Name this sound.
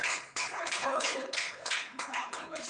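hand clapping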